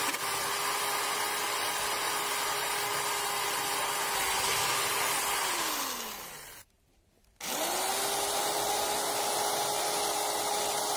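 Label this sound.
drill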